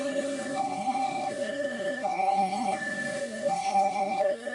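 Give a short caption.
Railway level-crossing warning alarm sounding a two-tone signal, a higher and a lower note alternating in an even rhythm, warning that a commuter train is approaching. Idling and creeping motorbikes and cars rumble underneath.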